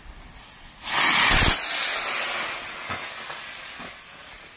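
Mars Attacks firework rocket launching: a sudden loud rushing hiss about a second in, lasting under a second, then a fainter hiss fading away over the next couple of seconds as the rocket climbs.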